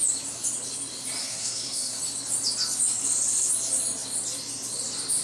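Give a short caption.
A flock of bananaquits chirping and twittering in many thin, high, overlapping notes, over a steady low hum.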